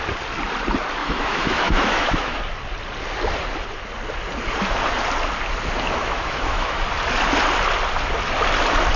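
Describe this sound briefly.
Steady rush of flowing river water.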